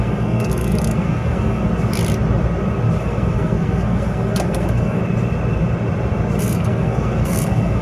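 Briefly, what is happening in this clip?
Steady low mechanical hum, with occasional single light metallic clicks as a wrench is worked on the brake's adjustment nuts.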